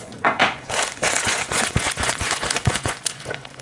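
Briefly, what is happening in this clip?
Packaging being unwrapped by hand: wrapping crinkling and rustling, with three sharp snaps.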